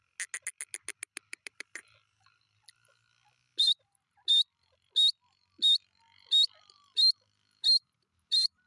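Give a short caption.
Grey francolin calling.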